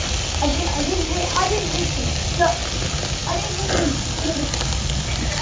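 Chicken tikka pieces on metal skewers sizzling over a charcoal barbecue grill: a steady hiss with small scattered crackles.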